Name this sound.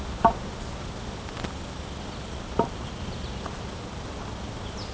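tapping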